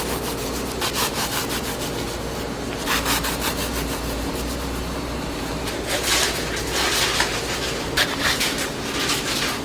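Several short bursts of quick scraping strokes, each burst lasting about a second, over the steady low hum of running kitchen machinery.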